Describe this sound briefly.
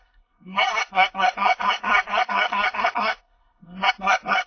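Canada goose honking and clucking in rapid, even runs broken by short pauses.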